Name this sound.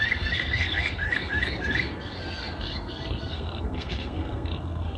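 bird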